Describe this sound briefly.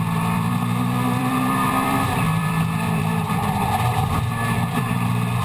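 Mini Miglia race car's A-series four-cylinder engine heard from inside the cockpit, running hard on track. The pitch climbs and falls back repeatedly through the gear changes.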